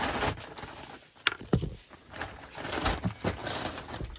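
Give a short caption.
Plastic sack of split firewood rustling and crinkling as it is handled, with irregular knocks of wooden blocks set down on a stone floor.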